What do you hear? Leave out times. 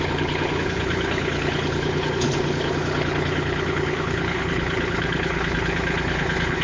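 Kubota L2501 compact tractor's three-cylinder diesel engine running steadily.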